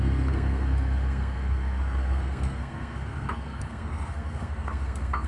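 Low, steady hum of a motor vehicle's engine, fading gradually as it recedes, with a few faint light clicks near the middle.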